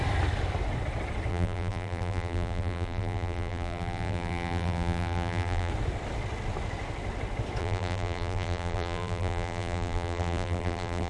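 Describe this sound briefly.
Motorcycle running steadily on the road: a continuous engine and road noise, heaviest in the low rumble.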